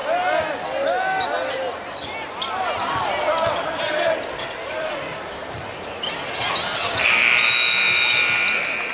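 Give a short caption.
A basketball dribbling on a hardwood court amid the voices of an arena crowd.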